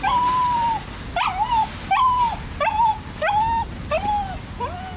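A dog whining over and over, waiting for its owner to come back out of the shop. It gives a string of high whines about every two-thirds of a second, each rising sharply and then held, the first one the longest.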